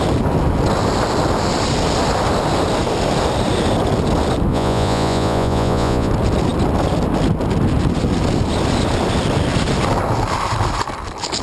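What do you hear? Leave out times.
Steady rush of wind over the onboard camera's microphone as the Skywalker FPV plane flies low.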